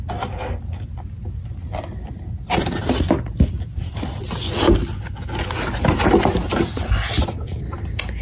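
A paper page of a picture book being turned and handled, rustling and scraping with a few soft knocks, starting about three seconds in.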